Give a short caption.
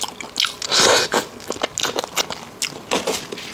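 Close-miked eating of braised pig's trotters: wet, sticky chewing and biting with many short lip smacks and clicks. Several longer sucking sounds stand out.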